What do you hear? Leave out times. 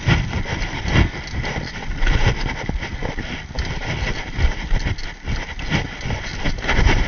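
Mountain bike riding over a rough dirt trail: tyres on the ground and the bike rattling over bumps in irregular knocks, with wind buffeting the action camera's microphone.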